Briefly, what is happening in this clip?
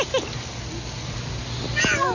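Water splashing in a shallow inflatable kiddie pool as a toddler kicks through it.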